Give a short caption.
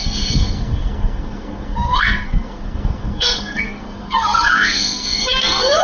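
Parrot squawks and whistles.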